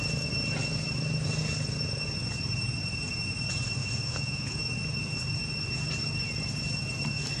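Steady outdoor ambience: a constant low rumble under a continuous high-pitched insect drone, with a few faint ticks.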